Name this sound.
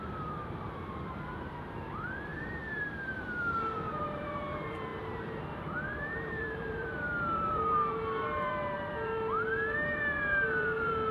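siren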